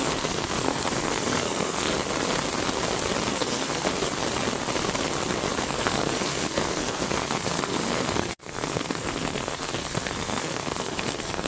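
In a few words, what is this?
rain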